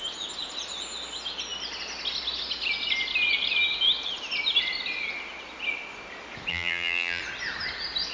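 Songbirds singing together in a busy chorus of overlapping high chirps and trills, thinning briefly about two-thirds through before picking up again.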